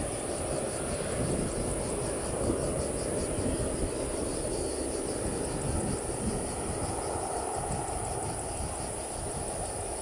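The four GEnx jet engines of a Boeing 747-8 give a steady, distant rumble as the airliner rolls out and slows after landing. A steady high insect buzz runs over it.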